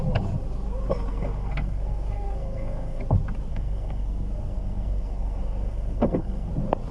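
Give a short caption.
Steady low rumble inside a Toyota car's cabin, with scattered light clicks and knocks through it.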